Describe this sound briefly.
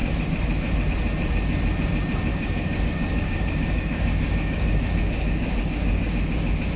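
WDM-3D diesel locomotive's 16-cylinder ALCO 251 engine running steadily as the locomotive moves slowly along the track.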